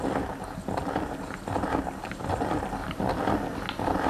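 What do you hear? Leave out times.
Hand-cranked metal meat grinder squeezing marshmallows through its cutting plate: a sticky squelching and creaking that pulses in a steady rhythm with each turn of the crank, with occasional small clicks.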